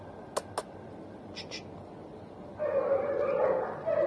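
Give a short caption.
A few sharp clicks in pairs.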